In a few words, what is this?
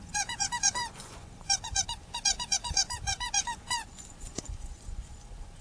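squeaky toy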